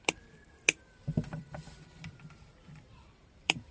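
Steel pliers clicking and snipping on a coaxial cable joint's copper braid and centre wire: three sharp clicks, two about half a second apart near the start and one near the end, with handling rustle in between.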